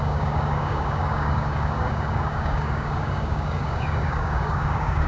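A steady low engine hum, like a vehicle or machine running nearby, over an even haze of outdoor noise. A short faint high chirp comes about four seconds in.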